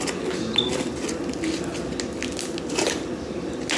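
Freshly made foamy slime, still sticky, being squeezed and kneaded by hand, giving faint scattered crackles and little clicking pops, with one sharper pop near the end.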